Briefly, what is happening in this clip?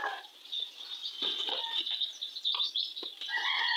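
Several sharp knocks and clinks as a drinking glass and a thermos flask are handled on a table, with birds chirping in the background.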